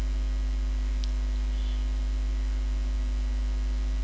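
Steady low electrical hum, unchanging, with a fainter higher tone above it.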